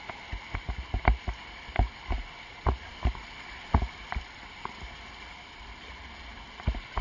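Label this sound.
kayak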